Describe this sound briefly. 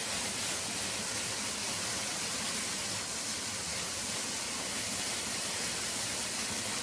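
Monatiquot River whitewater rushing over boulders and a rock ledge in rapids.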